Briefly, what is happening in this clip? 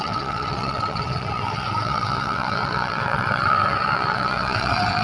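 Tractor-loader's diesel engine running steadily as the machine drives over mud, with a steady high whine over the engine note.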